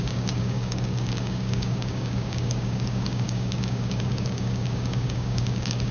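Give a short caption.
Fried rice sizzling on a teppanyaki steel griddle, with metal spatulas tapping and scraping against the plate over a steady low hum.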